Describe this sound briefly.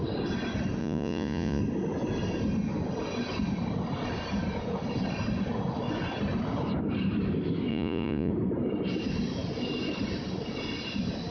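Tank cars of a freight train rolling past, steel wheels clacking over rail joints with some wheel squeal.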